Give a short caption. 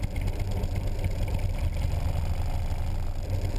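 Motorcycle engine running at low road speed, a steady, loud pulsing exhaust beat heard from the bike itself.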